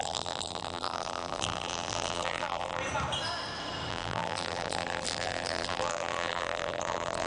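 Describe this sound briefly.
Indoor basketball game in a large, echoing hall: a basketball bouncing on the wooden court, sneakers squeaking in short high chirps, and players calling out.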